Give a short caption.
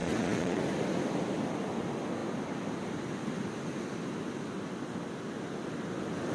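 Sea waves breaking and washing up a sandy beach.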